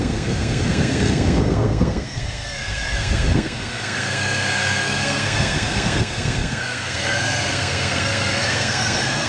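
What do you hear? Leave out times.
Multirotor drone's electric motors and propellers whining right beside the onboard camera.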